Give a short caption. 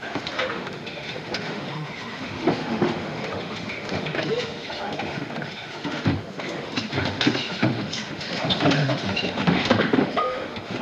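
Dining-hall noise of many people eating together: an indistinct murmur of voices, with spoons clinking and scraping against bowls.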